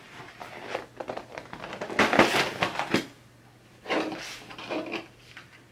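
Large poster boards rustling and scraping against a table while a jigsaw puzzle sandwiched between them is flipped over, with a few light knocks; the handling is loudest about two to three seconds in, then pauses briefly before more rustling.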